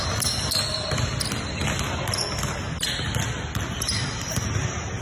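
A basketball dribbled on a hardwood gym floor, its bounces coming in a quick, steady rhythm of about two to three a second.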